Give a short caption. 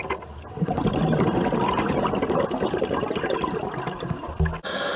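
Scuba diver breathing through a regulator underwater.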